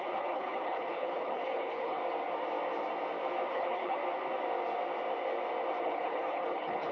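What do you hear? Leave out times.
Sound decoder of a model V60 diesel shunting locomotive playing a steady diesel idle through the locomotive's small loudspeaker.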